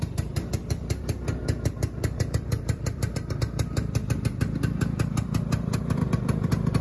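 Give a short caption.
1981 Yamaha V80's small two-stroke single-cylinder engine idling steadily, with a rapid, even exhaust beat.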